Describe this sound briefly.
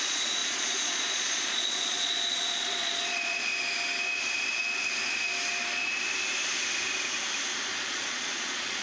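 Airbus A330 taxiing slowly with its jet engines running, its wheel brakes squealing over the engine noise in thin high tones that come and go and shift in pitch.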